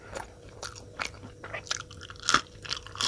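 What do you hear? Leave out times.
Close-miked eating of Maggi instant noodles with bites into a raw green chilli: a steady run of sharp crunches and chewing clicks. A faint steady hum lies underneath.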